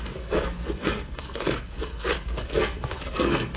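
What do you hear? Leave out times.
A person biting and crunching into a frosty block of ice: a dense, irregular run of crisp crackles and crunches over a steady low hum.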